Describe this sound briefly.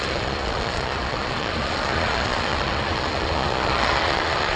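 RS-25 liquid hydrogen/liquid oxygen rocket engine in a sustained hot-fire on a test stand, running continuously as a steady, wide rushing noise.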